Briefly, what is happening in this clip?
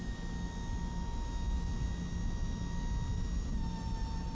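The tipper body's electric hydraulic pump running to raise the tipping bed of a Ford Transit tipper truck.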